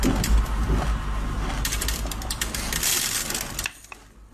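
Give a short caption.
Close-miked mouth sounds of eating basil-seed ice.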